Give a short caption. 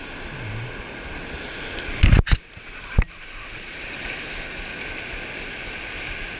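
Surf washing steadily against a rocky shore.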